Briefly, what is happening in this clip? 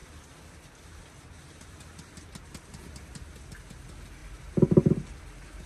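Hands patting and smoothing wet clay on a clay-and-straw oven dome, a faint soft patter.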